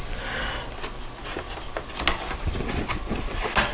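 Wooden popsicle stick stirring and scraping acrylic paint in a plastic cup, a soft irregular scratching, with a few sharp clicks, the loudest near the end.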